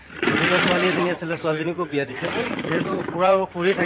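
Men talking, with several voices overlapping for the first couple of seconds.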